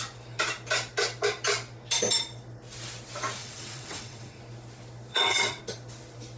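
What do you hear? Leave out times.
Dishes, pots and kitchen utensils clattering while cooking is set up. There is a quick run of clinks and knocks.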